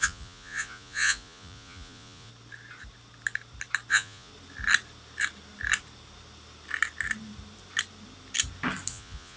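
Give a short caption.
A pencil being sharpened by hand with a blade.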